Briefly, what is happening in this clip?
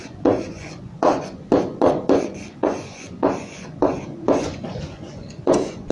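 Handwriting.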